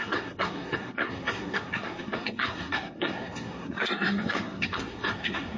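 A person chewing food with the mouth, wet smacks about three a second with a short pause midway; the mouthful is rice and jengkol beans.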